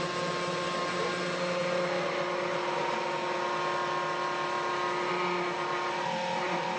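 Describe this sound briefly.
Home-built mini CNC router running its axes on stepper motors and lead screws: a steady machine whir with several held tones that shift as the moves change, the steppers now mostly free of vibration noise.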